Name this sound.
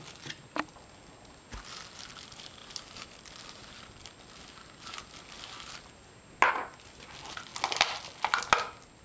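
plastic bag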